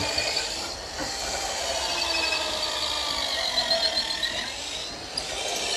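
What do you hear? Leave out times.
Corded electric drill with a long auger bit boring through thick wooden hull planking: the motor whines and the bit squeals in the wood, its pitch rising and falling with the load.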